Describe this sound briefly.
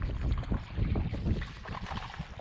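Wind buffeting the microphone in a heavy low rumble, with water splashing as a hooked redfish thrashes at the surface.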